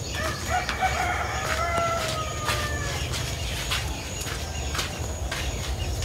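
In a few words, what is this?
rooster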